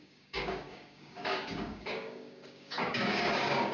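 Scraping and knocking as a garden hose and a round container are handled on a tiled floor: two short scrapes, then a longer, louder scraping clatter about three seconds in.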